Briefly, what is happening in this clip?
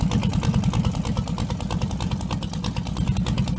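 Rat rod pickup truck's engine idling with a steady, fast pulsing exhaust.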